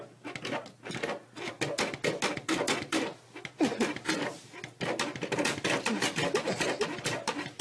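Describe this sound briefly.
Plastic pet-door flap clattering and knocking over and over, in quick irregular clicks, as a pet paws and pushes against it.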